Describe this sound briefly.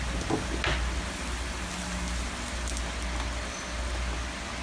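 Thin plastic bottle crackling and clicking as it is gripped and worked against a heated metal tool over a steel sink to melt a hole in its base.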